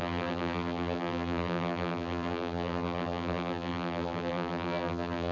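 Steady rumble and hiss of a busy city railway station, with no single event standing out.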